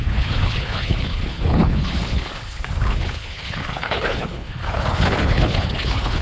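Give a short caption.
Wind rushing over the microphone of a skier's camera during a fast downhill run, with the hiss and scrape of skis on chopped-up snow surging and easing through the turns.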